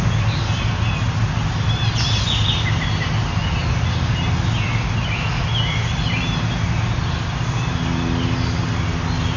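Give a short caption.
Birds calling and chirping.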